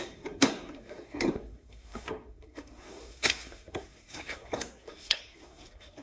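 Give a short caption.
A stack of paper being set down, slid and knocked into place on the table of an electric paper guillotine, heard as a string of irregular knocks, taps and rustles, with clicks from handling the manual clamp's crank handle.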